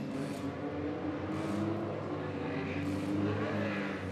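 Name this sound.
race car engine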